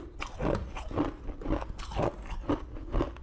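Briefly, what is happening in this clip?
Green frozen ice cubes being bitten and chewed close to a clip-on microphone.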